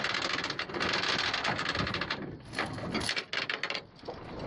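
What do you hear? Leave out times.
Anchor chain rattling and clanking over the boat's bow as it is hauled in hand over hand, with sharp metallic jangles.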